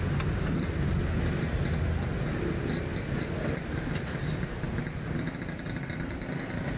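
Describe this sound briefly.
An engine running steadily with a low hum, under the general noise of an outdoor food stall.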